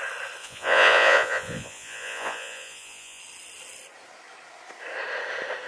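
A person's breathing close to the microphone, a few breaths with no voice in them. The loudest breath comes about half a second in and another near the end.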